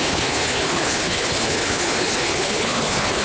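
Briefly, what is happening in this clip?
Steady rushing of a small waterfall pouring into a forest pool.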